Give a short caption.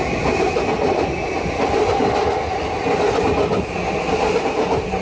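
JR Yamanote Line E235-series electric commuter train pulling out and accelerating, with wheels clacking over the rail joints and a high motor whine that rises in pitch.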